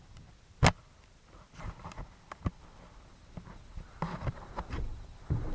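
Handling and movement noise from a camera carried by a moving player: rumbling and scattered light knocks and clicks, with one loud, sharp crack about a second in.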